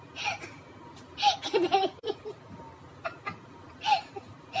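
A woman laughing hard in repeated short bursts.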